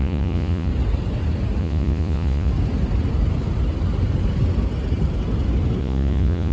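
Steady city street noise on wet roads: a low traffic rumble from buses and cars with a hiss of tyres, even throughout with no single event standing out.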